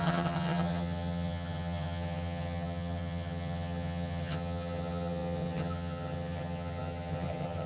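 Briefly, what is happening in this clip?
Bobcat S220 skid steer's diesel engine running steadily.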